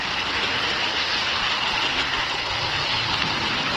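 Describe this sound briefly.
HO-scale model train running along its track, heard from a camera riding on the train: a steady rolling noise of wheels on rail.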